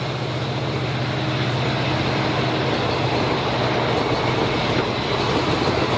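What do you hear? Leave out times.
Passenger train running past on the tracks, coaches rumbling with clickety-clack.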